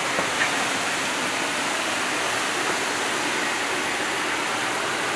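Steady rushing of the Staubbach Falls waterfall falling close by, an even hiss of water and spray.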